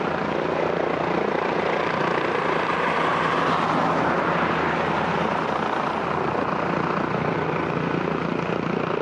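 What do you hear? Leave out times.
AgustaWestland AW169 twin-turboshaft helicopter hovering low and slowly descending, its rotors and engines making a steady, even noise.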